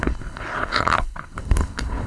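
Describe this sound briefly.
Plastic syringes with needles worked right against a recorder's foam microphone windscreens: close crackly scratching and sharp clicks in uneven bursts, with a few short pauses.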